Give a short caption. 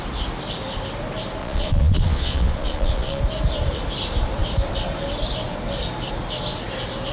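Many small birds chirping, a dense stream of short high calls.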